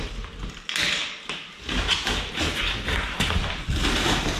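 Cardboard box being handled and opened: flaps scraping and flexing, with rustling and small knocks from the plastic-wrapped flat-pack parts inside. The rustling starts about a second in and carries on through.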